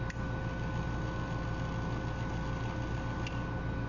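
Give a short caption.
Small DC motor of a toy car whirring steadily, powered by glucose fuel cells, with a handful of sharp clicks from a toggle switch being flipped between forward and reverse.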